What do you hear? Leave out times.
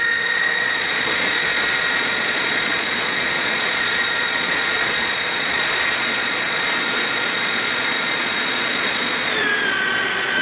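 The TBRC Reflex 38 RC model plane's motor and propeller whine, heard close on the onboard camera. The whine starts suddenly as the motor is throttled up and holds a steady high pitch.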